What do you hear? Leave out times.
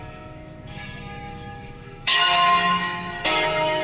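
Three church bells (E♭, F and G of a five-bell Veronese-style set) swinging and striking in a repeating round.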